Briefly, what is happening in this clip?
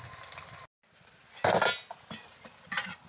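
Metal ladle clinking and scraping against an iron karahi and a steel bowl as fried gur pitha are lifted out of the oil.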